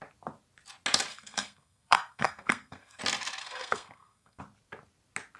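Silicone pop-it fidget toy, a cupcake-shaped mini keychain, having its bubbles pressed in one after another by a finger: a string of quick, irregular pops, about two or three a second, with a brief rustle about three seconds in.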